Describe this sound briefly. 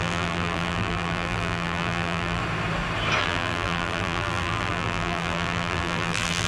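Kirow rail crane's diesel engine running steadily as the crane and its wagons move slowly past.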